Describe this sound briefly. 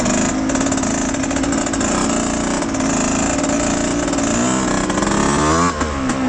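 Yamaha YZ125X two-stroke motocross engine running hard under racing load, the revs rising and falling with throttle and gear changes.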